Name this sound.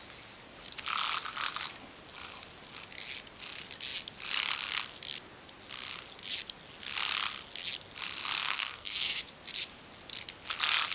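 vibrating toy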